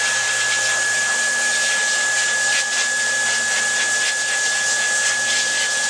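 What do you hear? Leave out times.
Dog grooming dryer blowing steadily: a constant rushing air noise with a steady high motor whine.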